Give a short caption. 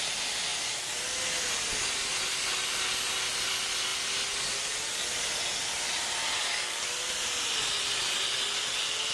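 Angle grinder with an abrasive disc grinding the welded steel bracket of a motorcycle exhaust pipe: a loud, steady grinding noise over the motor's whine, which dips and recovers in pitch as the disc is pressed into the metal.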